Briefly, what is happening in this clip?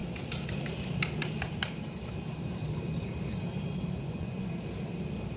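Steady low outdoor rumble.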